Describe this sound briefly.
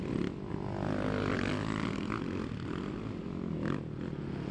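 Dirt bike engines running hard, their pitch rising and falling as they rev.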